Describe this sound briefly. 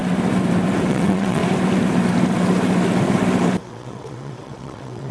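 Outboard motor on a bass boat running at speed, a steady engine hum mixed with wind on the microphone and rushing water.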